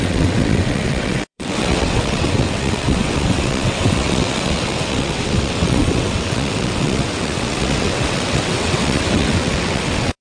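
Ocean surf breaking and washing up the beach, with wind rumbling on the microphone. The sound cuts out for a split second twice, about a second in and again near the end.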